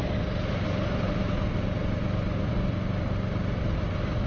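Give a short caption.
2022 Kawasaki Z650's 649 cc parallel-twin engine running steadily under cruise at about 30 mph, heard from the rider's seat with wind and road noise.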